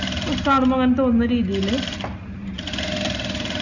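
Industrial sewing machine running steadily as it stitches a seam in cotton fabric. A voice is heard over it in the first half.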